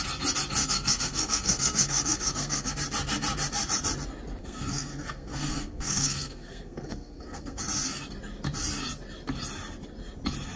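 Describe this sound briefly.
Sharpening stone on a KME guided sharpening system rasping in quick, light back-and-forth strokes along the CPM 20CV steel edge of a Spyderco Yojimbo 2, working to knock down the burr.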